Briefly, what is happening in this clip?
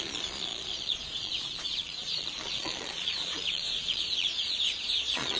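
Dense, continuous chorus of high, falling peeps from a crowd of day-old chicks and ducklings packed in crates, the calls overlapping without a break.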